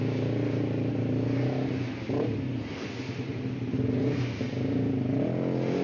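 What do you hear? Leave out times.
Race-tuned motorcycle engine revved by hand on the stand, with the throttle blipped again and again so the revs rise and fall in quick succession.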